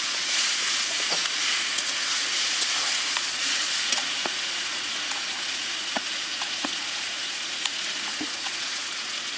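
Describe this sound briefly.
Food sizzling steadily in hot oil in a cooking pan.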